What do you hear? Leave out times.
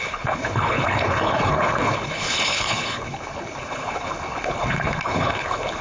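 A scuba diver's backward-roll entry off a boat.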